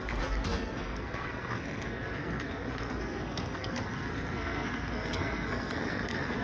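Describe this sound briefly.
Model train cars rolling past close by: a steady rumble from the wheels and motor.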